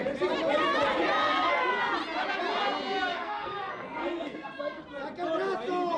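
Several voices shouting over one another: corner coaches and spectators yelling encouragement and instructions in Spanish at a fight.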